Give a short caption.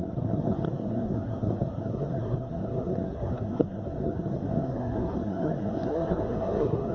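Electric inflation blower running steadily to keep an inflatable movie screen inflated, a constant drone with a thin steady whine over it.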